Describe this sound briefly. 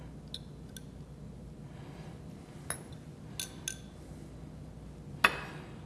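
Metal fork clinking against a small glass bowl and ceramic plates while scooping out salsa: a handful of light, scattered taps.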